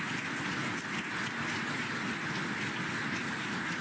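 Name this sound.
applause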